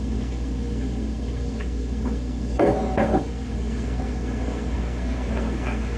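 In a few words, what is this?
shaving brush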